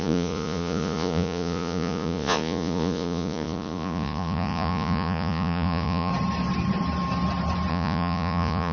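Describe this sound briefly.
Rubber hose factory machinery running with a steady hum, a few knocks over it. The pitch of the hum changes a couple of times.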